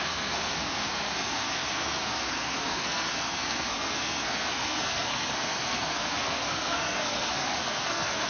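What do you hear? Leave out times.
Steady rush of falling stream water cascading over a small weir and rocks.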